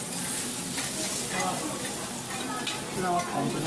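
Food sizzling on a hot teppanyaki iron griddle under a copper dome: a steady hiss with small spatters. A short sharp click about three seconds in.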